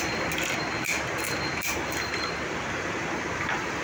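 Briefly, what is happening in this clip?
Clicks and clacks of a Godrej Catus Touch Plus lock body and handle assembly being handled. The clicks are sharp and scattered.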